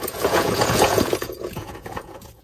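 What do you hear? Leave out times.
A hand rummaging through a tangled pile of costume jewelry: metal chains, beads and pendants clinking and rattling against each other, swelling and easing off several times.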